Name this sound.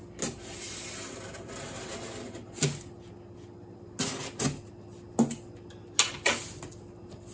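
scissors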